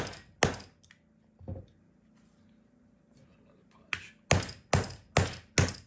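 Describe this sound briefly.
Brass hammer striking a pin punch to drive a tight pin out of a Staccato P pistol frame: five or six spaced taps.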